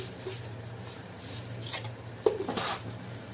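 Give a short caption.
Rustling and crinkling of a plastic spaghetti packet, with scattered light clicks and taps as dry spaghetti goes into a stainless-steel pot.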